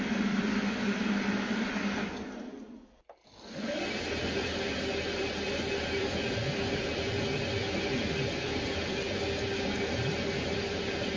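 CNC-converted metal lathe's VFD-driven spindle motor running with a steady hum, breaking off about three seconds in. Then the spindle runs again while the stepper motors whine up and down in pitch as the program moves the tool.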